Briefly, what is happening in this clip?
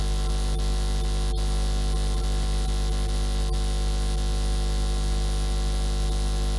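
Steady low electrical mains hum with a constant hiss from the sound system; nothing else happens.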